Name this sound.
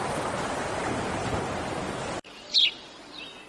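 nature ambience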